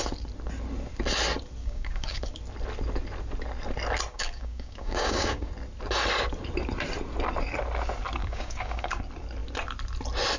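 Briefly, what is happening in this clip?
Close-miked slurping of saucy instant noodles and wet chewing.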